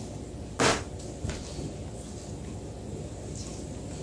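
A single sharp knock of a hard tool set down on the work table about a second in, followed by a fainter tap.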